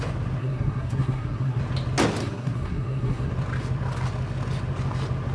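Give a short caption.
Pickup truck engine idling steadily.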